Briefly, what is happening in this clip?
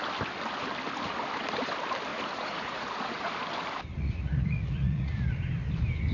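A small forest stream trickling and gurgling steadily.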